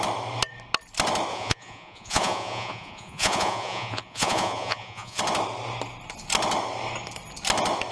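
Thompson submachine gun firing at an indoor range: a quick string of shots in the first two seconds, then single shots about one a second. Each shot echoes briefly off the range walls.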